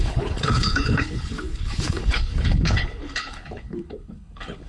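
Irregular knocks and metallic clinks with a brief ringing on a metal boat's bow as the anchor is readied and handled in the anchor well to be dropped. The clinks are loudest and ring most about a second in, and again near three seconds.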